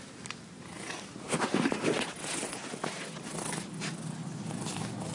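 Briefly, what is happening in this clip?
Domestic cat purring close to the microphone.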